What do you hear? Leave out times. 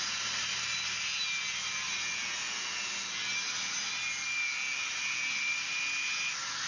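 Electric angle grinder with an abrasive cut-off disc cutting through a steel motorcycle brake disc rotor: a steady, loud high-pitched grinding hiss.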